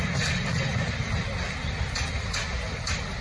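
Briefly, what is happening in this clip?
Train rumbling past and fading away, with a few sharp clicks as it recedes.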